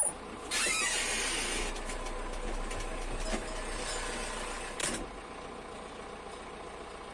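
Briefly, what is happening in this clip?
Farm tractor engine running steadily as it drives.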